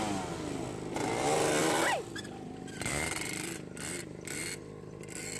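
Quad bike (ATV) engine running at idle and being revved up and down several times. The biggest rev comes about a second in and falls away sharply.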